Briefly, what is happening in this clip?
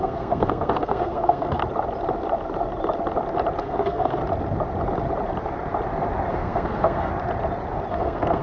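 Steady rushing and gurgling of moving water, with small splashes and clicks throughout.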